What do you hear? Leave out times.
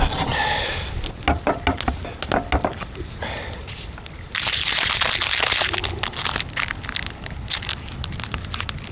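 Camp cooking gear being handled.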